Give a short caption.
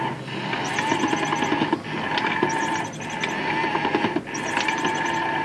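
Small battery-powered motor inside a Pop and Play cat toy whirring steadily.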